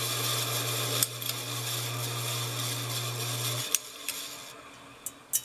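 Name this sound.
ceiling fan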